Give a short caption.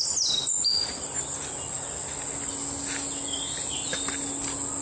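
Birds singing in three loud spells of fast, high trilled notes, over the steady high whine of insects.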